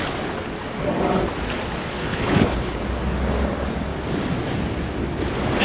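Ocean surf washing onto a beach in a steady wash of noise that swells and eases, with a louder splash near the end.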